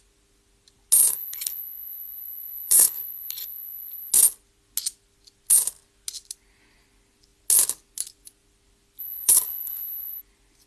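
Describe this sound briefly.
Australian cupronickel coins clinking one at a time as each is taken off a hand-held stack and dropped onto a heap of loose coins.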